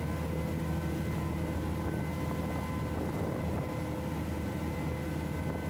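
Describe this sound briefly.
Steady drone of a small Ro-Ro vessel's twin 540 hp Yuchai diesel engines running under way, with water rushing along the hull and wind on the microphone.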